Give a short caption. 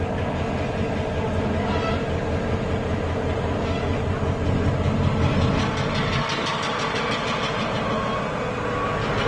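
Diesel switching locomotive's engine running with a steady, rhythmic beat, growing louder as the locomotive comes slowly closer. After a sudden break it runs on close by.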